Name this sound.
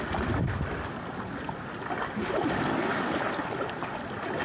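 lake waves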